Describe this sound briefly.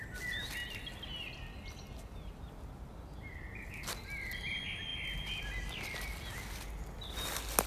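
Small birds chirping in short, scattered calls, with rustling and footsteps in dry leaf litter and a few sharp clicks.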